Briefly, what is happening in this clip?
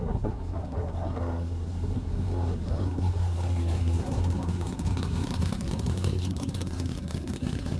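A motor vehicle engine running steadily, with a low even drone throughout.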